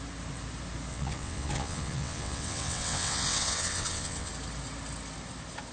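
Car cabin sound while driving slowly: a steady low rumble of engine and tyres, with a rushing hiss that swells and fades about three to four seconds in.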